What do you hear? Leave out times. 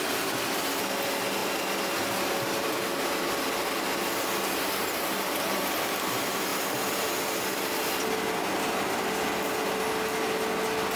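Drill-bit production machinery running steadily: an even grinding hiss with a steady hum under it, continuing unbroken throughout.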